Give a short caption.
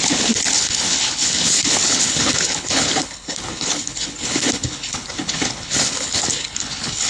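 Handling noise from a phone being carried against clothing: rubbing and rustling, broken by many small knocks and taps.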